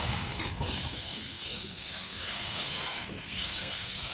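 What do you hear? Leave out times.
Freight train of steel coal cars rolling past: a steady hiss and rumble of steel wheels on the rails.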